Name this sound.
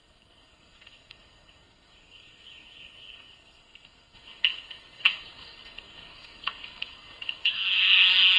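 frog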